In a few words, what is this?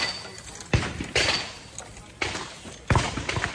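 gunshot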